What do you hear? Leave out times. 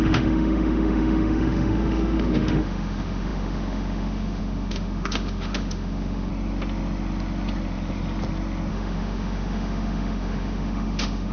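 Bobcat E10 mini excavator's diesel engine running steadily as the machine digs.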